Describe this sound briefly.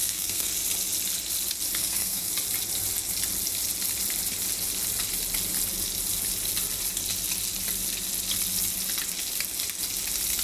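Small whole puti fish (pool barb) frying in oil in a pan: a steady sizzle with fine crackles throughout.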